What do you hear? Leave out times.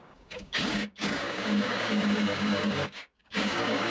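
Electric hammer drill running as it bores through the hole of a metal angle bracket into the wall.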